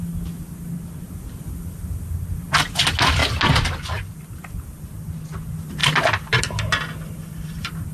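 Handling noise from fishing tackle as the line and hook are worked by hand: two short bursts of quick clicks and rattles, about three seconds in and again about six seconds in, over a faint low hum.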